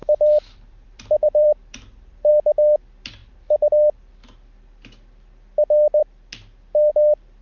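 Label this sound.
Morse code tone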